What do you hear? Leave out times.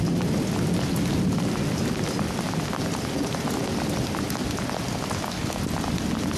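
Thunder.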